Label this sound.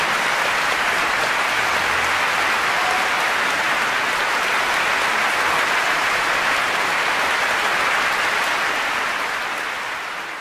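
audience applause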